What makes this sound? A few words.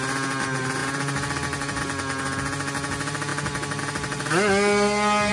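motorcycle engine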